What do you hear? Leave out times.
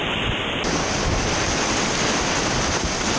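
Whitewater rapids rushing loudly around a kayak, heard close up from a camera on the boat, with waves breaking over the bow.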